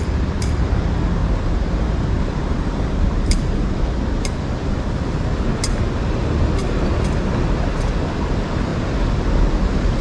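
Steady outdoor street noise with a low rumble, and about eight sharp, high ticks scattered irregularly through it.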